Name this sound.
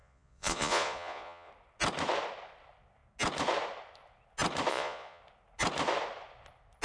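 pistol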